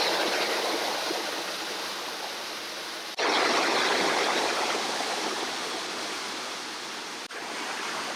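Rushing creek water pouring over boulders in a small cascade, a steady roar of white noise. The level changes abruptly twice, jumping up about three and a half seconds in and dropping back about seven and a half seconds in.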